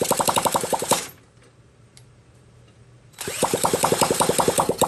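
Honda Z50's 49cc single-cylinder four-stroke engine catching and running briefly twice, in quick even pops about ten a second. The first run lasts about a second and the second about two, and each cuts off suddenly.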